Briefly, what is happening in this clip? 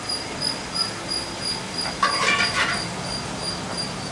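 Ivy gourd pakodas frying in hot oil in a stainless-steel kadai.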